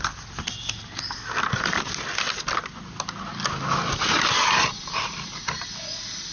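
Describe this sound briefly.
Clear plastic packaging and cardboard box being handled as headphones are pulled out.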